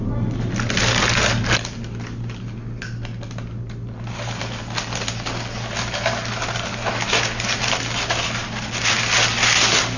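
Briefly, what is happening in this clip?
Paper rustling and crinkling as hands unwrap a rolled print from its wrapping paper and tissue paper, in uneven bursts, over a faint low hum.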